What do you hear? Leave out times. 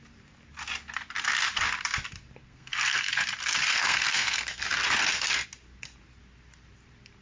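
Pages of a stamp stockbook being turned by hand: the card leaves and their thin translucent interleaving sheets rustle and crinkle in five bursts.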